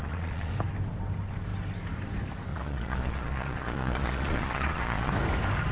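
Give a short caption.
A small vehicle driving over a dirt farm lane, with a steady low hum and wind on the microphone.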